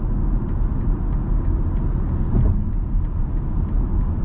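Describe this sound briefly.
Cabin noise of a BMW X3 M40i cruising on the freeway: a steady, loud low drone of tyres, road and engine.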